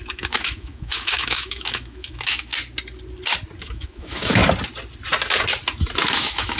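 Hands handling packaging: plastic wrapping crinkling with quick clicks and taps as the wrapped puzzle is put down. From about four and a half seconds in comes a denser stretch of paper and plastic rustling.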